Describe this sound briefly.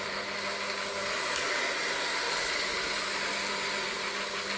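Electric hand mixer with dough hooks running steadily while working a crumbly dough in a stainless steel bowl, with a few short knocks.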